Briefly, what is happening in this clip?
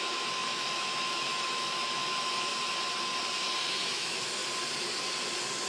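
Multi-nozzle stove burner fed with compressed air, HHO gas and hexane: a steady hiss of gas jets and flame from the nozzles, with a faint steady tone underneath.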